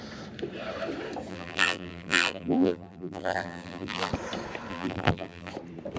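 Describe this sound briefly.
Wind and water noise around a small open boat.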